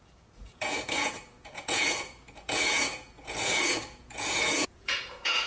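Hand filing the end gap of a piston compression ring: the ring's end is drawn across a file clamped in a vise in about seven rasping strokes, roughly one a second, the last two shorter and quicker. The filing widens the ring's end gap to the wanted clearance.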